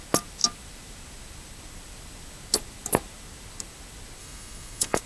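Mostly quiet, with a few light, sharp clicks scattered through it as hands handle the stopped milling machine's boring head. Near the end a louder, continuous noise from the mill starts up.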